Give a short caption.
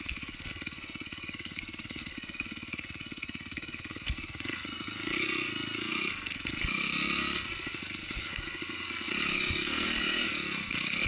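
Honda CRF250R single-cylinder four-stroke dirt bike engine under riding load, its note rising and falling with the throttle, over frequent knocks and rattles from the bike.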